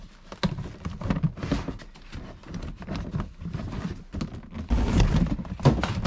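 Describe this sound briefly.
Plastic storage tote being slid out of a shelving unit and handled, with rustling from bubble wrap and a run of plastic knocks and thunks.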